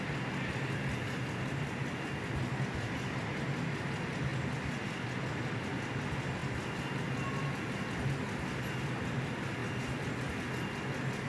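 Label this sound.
packing machine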